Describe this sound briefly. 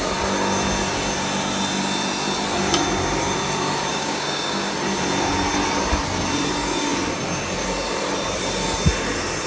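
Dyson V7 cordless stick vacuum running on carpet: a steady rush of air with a constant whine as the floor head is pushed back and forth, with a few light clicks.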